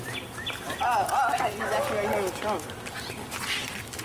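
Indistinct voices talking, loudest from about one to three seconds in.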